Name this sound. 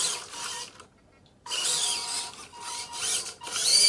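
RC car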